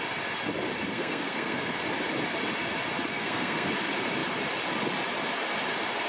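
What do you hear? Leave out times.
ÖBB Taurus class 1216 electric locomotive pulling away with a passenger train: a smoothly rising whine from its traction electrics over the growing rumble of wheels on the rails.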